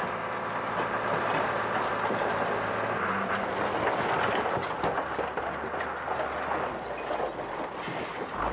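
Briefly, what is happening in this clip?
Dump truck's diesel engine running under load to work the tipper hoist, its speed stepping up and down several times, while stones and rubble slide out of the raised bed.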